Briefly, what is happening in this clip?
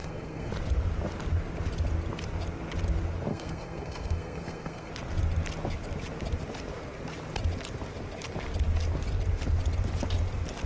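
Footsteps of people walking on a paved driveway.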